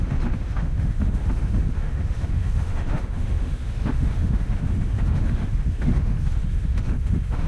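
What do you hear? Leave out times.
Wind buffeting the microphone of a mountain bike descending fast on a rough dirt trail, with a steady low rumble and frequent clicks and rattles from the bike and tyres over rocks and roots.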